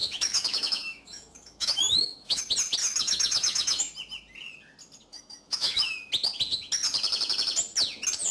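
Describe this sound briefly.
European goldfinch singing.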